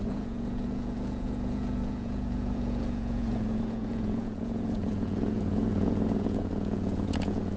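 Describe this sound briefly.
Adventure motorcycle's engine running as it is ridden over a stony dirt trail, its pitch climbing and easing off with the throttle a couple of times.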